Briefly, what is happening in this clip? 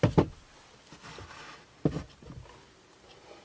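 Knocks and clunks of a small electric pot, its lid and a tabletop cooker being picked up, moved and set down on a wooden counter, with handling rustle between.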